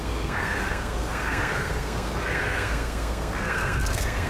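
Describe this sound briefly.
A crow cawing over and over, about eight short caws with pauses between them, over a low steady background rumble.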